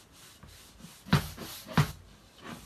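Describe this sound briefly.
A cloth rag rubbing Minwax finishing paste wax onto a whitewashed wooden board, in repeated back-and-forth strokes.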